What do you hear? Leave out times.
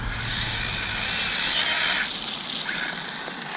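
Arrma Kraton EXB 1/8-scale RC truggy's brushless motor running in repeated bursts of throttle, its small foam tyres spinning and sliding for grip while it drifts.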